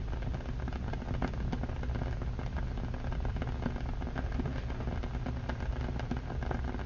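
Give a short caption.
Steady rain ambience: an even hiss over a low rumble, dotted with many small ticks and crackles.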